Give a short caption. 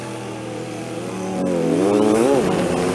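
Honda motorcycle's engine running while riding, with wind rush.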